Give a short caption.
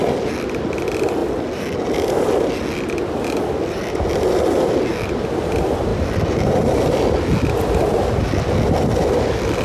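Longboard wheels rolling on an asphalt path, a steady rumble.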